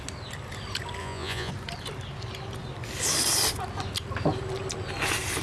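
Small clicks and taps of cooked snail shells being handled while eating, with a short hissing suck about halfway through as snail meat is sucked out of a shell.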